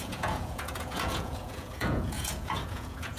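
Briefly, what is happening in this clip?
A hand tool clinking and scraping against the rusty steel bumper bracket of an old VW bus: irregular metal-on-metal clinks and scrapes.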